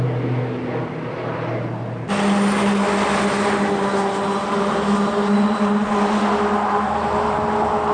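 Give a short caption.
Steady low drone of an air tanker's propeller engines overhead.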